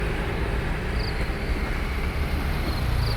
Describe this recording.
Traffic Sound, In the railway level crossing, Trains traveling through, Insects sound